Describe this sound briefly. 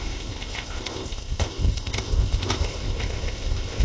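Yeti SB6 mountain bike descending a dirt jump trail at speed: heavy wind rumble on the camera microphone over the noise of tyres on hardpacked dirt. The noise briefly drops out several times.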